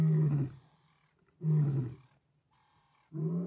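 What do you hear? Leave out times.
Male lion roaring.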